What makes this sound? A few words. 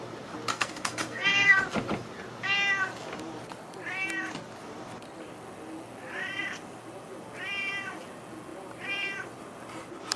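cat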